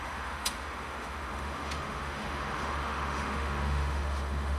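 Hand work on a toothed timing belt being fitted over the engine's sprockets: a sharp click about half a second in and a softer one near two seconds, with faint rustling that grows toward the end, over a steady low hum.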